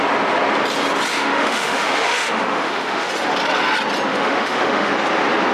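Steady mechanical noise from bakery machinery, with a faint constant hum, and brief hissing swells about a half to two and a half seconds in.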